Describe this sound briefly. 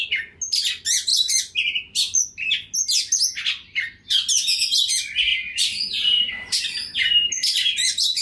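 Oriental magpie-robin singing nonstop: a loud, fast, varied stream of high whistles and chattering notes with only brief pauses.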